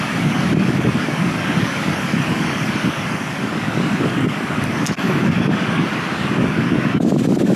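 Wind buffeting the microphone in uneven gusts, with the wash of ocean surf behind it.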